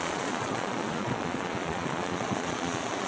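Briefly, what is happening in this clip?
Harbour waterside ambience: a steady rush of wind and lapping water.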